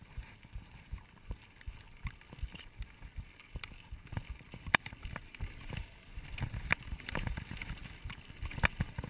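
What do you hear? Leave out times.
Mountain bike ridden over a dirt trail: a steady low tyre-and-frame rumble with frequent irregular clicks and rattles as the bike jolts over roots and bumps.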